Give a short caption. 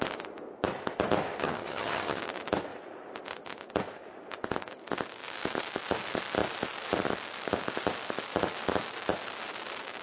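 Pyroco Fantasie firework cake firing: a rapid, unbroken barrage of shots launching and bursting into crackling.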